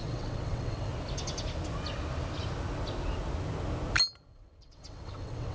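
Solid-brass Zippo lighter's lid flipped open about four seconds in: a single sharp metallic clink with a brief ring. Before it, a steady background noise with faint high chirps.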